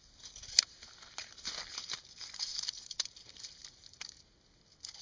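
Crunching and crackling of broken ice and slush being shifted around an ice-fishing hole, in scattered small bursts, with a sharp click about half a second in.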